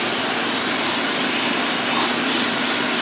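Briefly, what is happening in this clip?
Small electric Ryobi pressure washer starting up: a couple of clicks.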